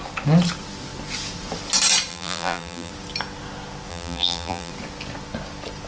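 Metal cutlery clinking as a fork is set down on a stone tabletop: one loud, ringing clink about one and a half seconds in, with a few lighter clicks.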